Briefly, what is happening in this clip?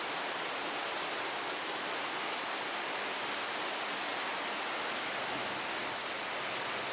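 Steady rush of fast, turbulent river water: a strong current pouring through an open sluice gate and churning around the passing boats.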